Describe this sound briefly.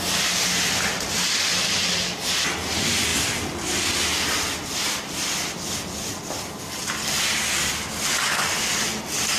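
Paint roller on an extension pole being worked over a wall, laying on the final finishing coat of plastic emulsion paint.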